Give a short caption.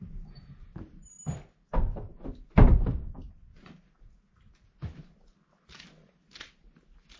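Irregular knocks and thuds in a small room.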